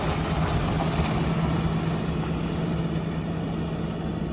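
Diesel engine of a KS-55713 mobile crane truck running as the truck drives off: a steady low hum that slowly fades.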